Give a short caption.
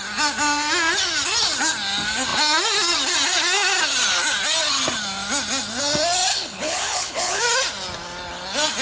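Small two-stroke nitro engine of a Kyosho MP9 TKI3 1/8-scale RC buggy revving up and down as it laps the track, the pitch climbing and dropping with each throttle burst.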